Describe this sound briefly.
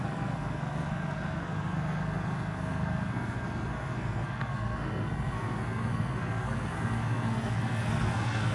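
Motor vehicle engines running on the adjacent road.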